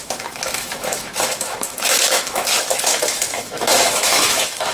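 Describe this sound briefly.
Clear plastic shrink wrap crinkling as it is peeled off a cardboard trading-card box, in several uneven rustling spells.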